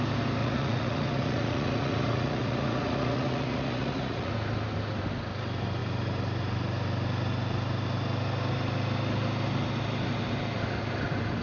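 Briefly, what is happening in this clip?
Honda CB500X motorcycle's parallel-twin engine running steadily at cruising speed, with wind rush over it.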